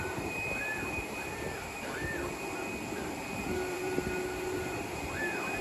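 JUITA JT-1512B CNC template cutting machine working: steady mechanical noise with a constant high tone, and short motor whines that rise and fall in pitch, in runs of three or four, as the head moves across the board.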